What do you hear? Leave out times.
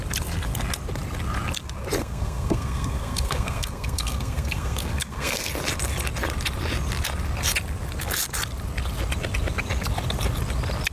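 A person chewing and biting food close to the microphone, with many sharp, irregular mouth clicks and smacks over a steady low rumble.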